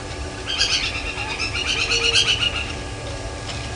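Blacksmith lapwing calling: a quick run of sharp, high, clinking notes lasting about two seconds, starting just under a second in.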